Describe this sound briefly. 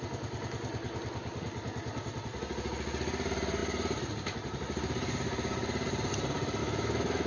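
Motorcycle engine running at low road speed, heard from on the bike.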